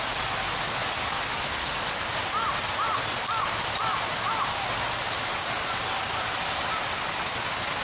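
A bird calls five times in quick succession, about two calls a second, over a steady outdoor hiss.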